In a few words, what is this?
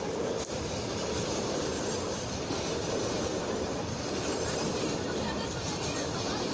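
freight train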